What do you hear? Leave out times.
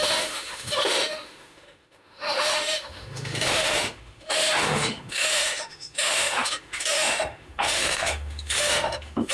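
Manual chain hoists lifting a heavy trembesi log.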